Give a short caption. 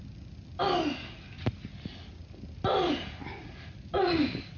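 A young girl's short effortful vocal exhalations as she swings a kettlebell.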